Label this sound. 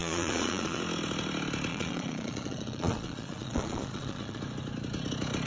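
chainsaw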